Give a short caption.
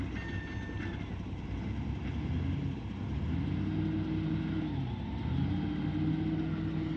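Komatsu WA470 wheel loader's diesel engine revving up and down again and again as it works under load moving logs.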